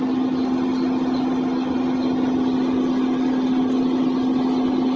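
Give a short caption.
Electric blower feeding air to a charcoal forge, running with a steady hum over rushing air.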